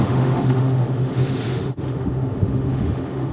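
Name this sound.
skis on snow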